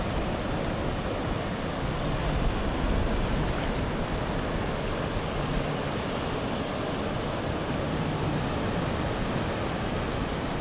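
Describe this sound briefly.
Steady wash of ocean surf breaking on a rocky shore.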